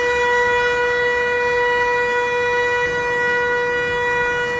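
A vehicle horn held down in one long, steady blast at a single unchanging pitch, over traffic noise.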